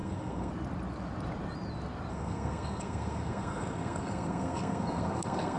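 Steady low hum of distant traffic, with a few faint bird chirps around the middle. Just before the end it cuts suddenly to a much louder, even roar of nearby traffic noise.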